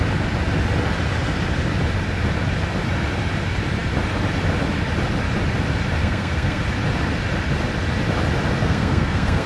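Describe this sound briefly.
Steady running noise of an Intercity passenger train at speed, heard from inside the carriage: a low rumble with a rush of air and wheels.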